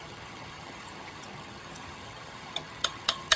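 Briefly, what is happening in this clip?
Low room hiss.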